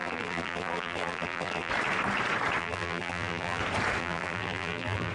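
Arena audience applauding a won point, a dense patter of many hands clapping that thins out toward the end.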